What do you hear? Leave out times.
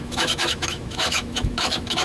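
Hand scraper rasping rust and old coating off the underside of a box truck in quick repeated strokes. It comes in bursts with short pauses.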